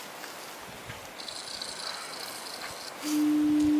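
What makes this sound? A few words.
foghorn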